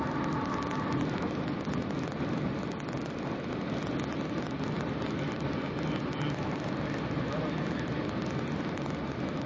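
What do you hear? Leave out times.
Steady road and engine noise inside a moving vehicle's cabin at highway speed.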